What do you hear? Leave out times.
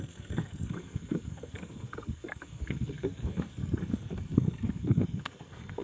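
Wind buffeting the microphone over water lapping against a small boat, an uneven gusty rumble with many small knocks.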